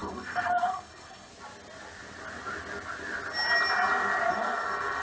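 A television playing in the room: programme dialogue that sounds thin and muffled, with a louder passage about three and a half seconds in.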